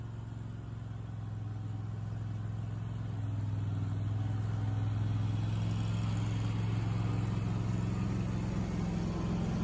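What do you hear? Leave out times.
Wood-Mizer LT30 hydraulic band sawmill's engine running with a steady drone as the saw head travels down a red oak cant, its band blade making a shallow clean-up cut.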